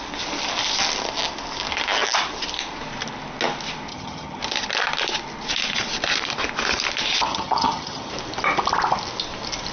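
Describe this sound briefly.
Scattered knocks and clicks as a takoyaki pan is brushed with oil.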